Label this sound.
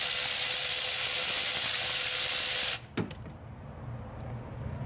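cordless ratchet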